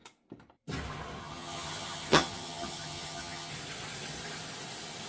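Top-load washing machine starting a cycle: a few button clicks, then water rushing steadily into the tub as it fills in its sensing-fill stage, with one sharp click about two seconds in.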